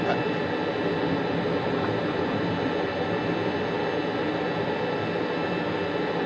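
Jet trainer's engine running steadily at taxi power, heard from the cockpit as an even hiss.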